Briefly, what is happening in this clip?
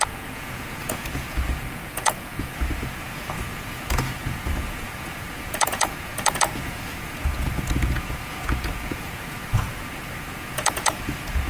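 Computer keyboard and mouse clicks.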